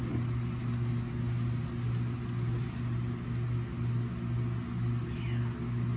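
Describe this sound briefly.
Steady low hum of a small electric motor, holding one even pitch.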